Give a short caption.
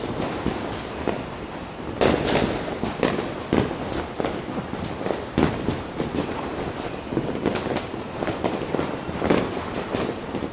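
Many fireworks going off at once: an irregular string of bangs and crackles.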